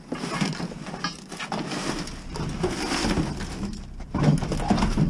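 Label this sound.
scrap loading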